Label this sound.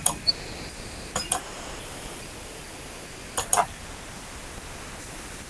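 mouse click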